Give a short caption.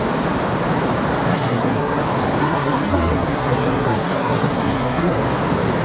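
Seoul Subway Line 4 electric train running at a steady speed, with continuous, unbroken running and rail noise that holds its level throughout.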